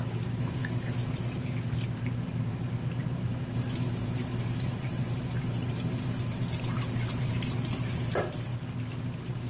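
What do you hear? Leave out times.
Kitchen tap running steadily into a stainless-steel sink, splashing over fresh croakers as they are rinsed.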